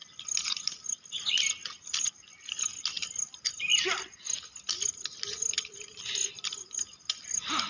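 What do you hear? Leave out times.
Nunchaku being swung and caught: the chain rattles and the sticks give repeated sharp clicks and clacks.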